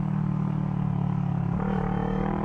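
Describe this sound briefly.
CFMOTO NK400's parallel-twin engine through a Yoshimura Alpha R77 aftermarket exhaust under hard riding: revs climb repeatedly through the gears, with sudden drops at each upshift.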